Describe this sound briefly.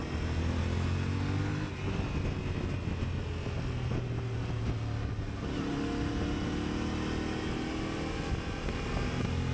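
Yamaha adventure motorcycle's engine accelerating through the gears, heard from on board.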